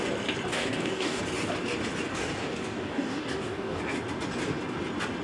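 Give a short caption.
Freight train of four-axle open gondola wagons rolling past, a steady rolling noise from the wheels on the rails, broken by bunches of sharp knocks as the wheels cross rail joints.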